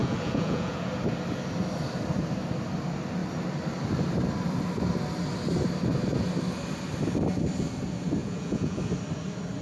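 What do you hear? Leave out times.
Jet engines of an Airblue airliner taxiing past.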